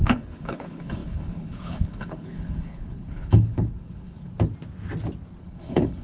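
Scattered knocks and taps, about eight over a few seconds, from handling a clear plastic drain tube and garden hose at a plastic bucket during a heater-core flush, over a steady low hum.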